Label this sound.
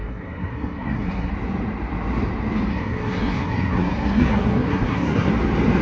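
freight train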